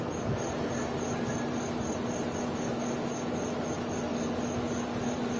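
A cricket chirping steadily, a high thin pulse about four times a second, over a low steady hum and hiss, with a soft rustle of bedding near the start.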